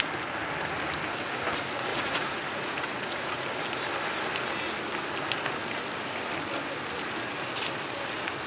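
A large pack of mountain bikes rolling past, knobby tyres crunching on gravel: a steady hiss dotted with small clicks.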